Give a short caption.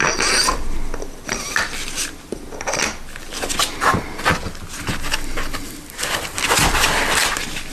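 Handling sounds of MOZA AirCross gimbal parts as gloved hands lift them from a foam-lined hard case and fit them together: scattered clicks, taps and clacks of metal and plastic pieces, with rubbing and rustling in between.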